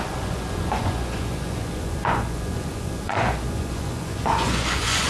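Four separate knocks of dishes being handled and set down on a kitchen counter, the loudest about three seconds in, then a soft rustling scrape near the end.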